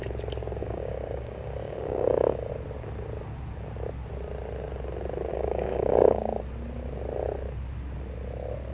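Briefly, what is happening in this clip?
A chorus of frogs croaking in a pond: a continuous low, purring croak.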